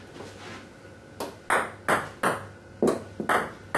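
Table tennis ball struck by the bat on serves and bouncing on the table: a quick run of about seven sharp ticks in two clusters, starting about a third of the way in.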